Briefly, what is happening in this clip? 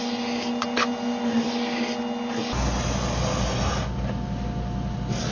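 Graphite pencil scratching across sketchbook paper while drawing vertical lines: a run of short strokes.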